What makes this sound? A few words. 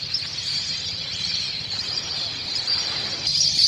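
bird flock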